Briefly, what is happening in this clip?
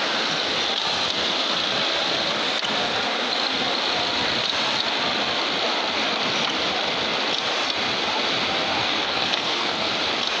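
Steady, even din of garment-factory sewing machinery running, with an automatic back-pocket hemming machine working.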